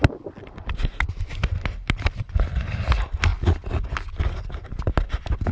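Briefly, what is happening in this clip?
Handling noise from a hand working right at the camera.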